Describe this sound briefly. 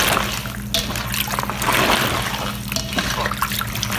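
Hands squeezing and kneading salt-wilted mustard greens in brine in a stainless steel bowl.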